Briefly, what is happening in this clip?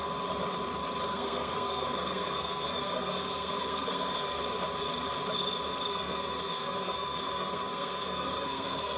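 Pillar drill running with a steady motor whine while a twist bit cuts into a steel bar.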